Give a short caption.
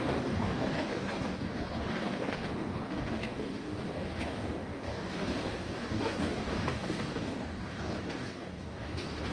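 Cars of a manifest freight train rolling past, the steady rumble of the cars broken by wheels clacking over rail joints.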